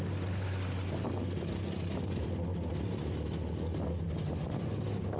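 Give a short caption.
Benelli TRK 502 X motorcycle's parallel-twin engine running steadily, heard close up from on the bike.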